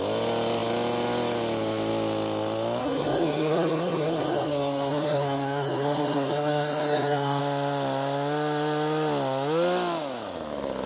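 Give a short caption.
Two-stroke chainsaws with freshly sharpened chains cutting through log rounds at full throttle: a Stihl runs steadily under load.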